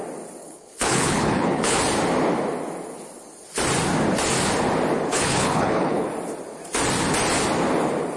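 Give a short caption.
A long string of firecrackers, more than seven metres of them hung from a bamboo pole, going off in rapid, continuous loud cracks.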